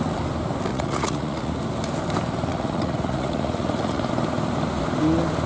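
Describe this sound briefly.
Engine of a wooden outrigger fishing boat running steadily as it passes, over a hiss of surf and wind.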